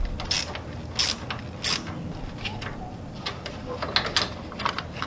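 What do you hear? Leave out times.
Ratchet wrench with a socket clicking as it runs down a fuel pump mounting nut on an air-cooled VW Beetle engine.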